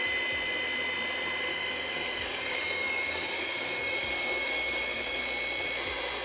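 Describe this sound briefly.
Electric hand mixer running steadily with a high whine, its beaters whisking hot milk into froth.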